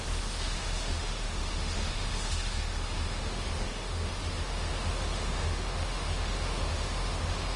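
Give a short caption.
Boat engine running steadily under way, a low rumble with wind buffeting the microphone.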